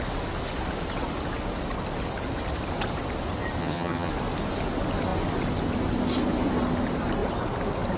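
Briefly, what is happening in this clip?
Steady rushing outdoor background noise, with faint, short, high tick-like bird call notes scattered through it.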